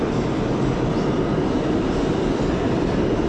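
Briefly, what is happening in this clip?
New York City subway train in the station, a steady rumble that grows slightly louder.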